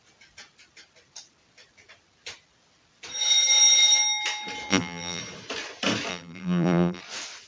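An electric bell, most likely a doorbell, rings steadily for about a second, preceded by faint ticking. A dog then barks a few times.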